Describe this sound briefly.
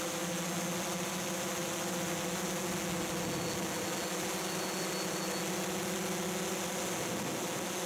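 Electric motors and propellers of a homemade multirotor copter, heard close from the aircraft itself as a dense, steady buzz in flight.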